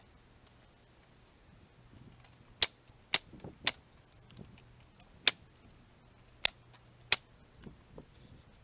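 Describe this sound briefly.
Pneumatic framing nailer firing 3½-inch nails into pallet wood: about fourteen sharp shots in quick groups of two to four, with pauses between the groups.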